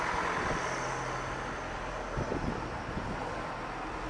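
Boeing 737 airliner's jet engines heard passing overhead as a steady, even rush of engine noise.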